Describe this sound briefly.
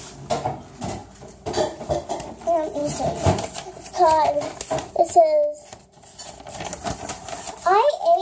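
Clinks, knocks and rustling of things being handled in a kitchen.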